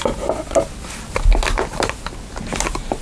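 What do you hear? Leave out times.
Washi tape being worked onto a paper journal page by hand.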